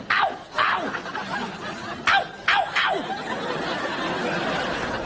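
Studio audience laughing, the laughter growing fuller in the second half. Five quick, sharply falling whistle-like squeaks cut through it in the first three seconds.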